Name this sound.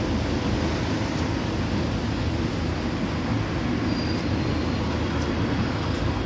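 bus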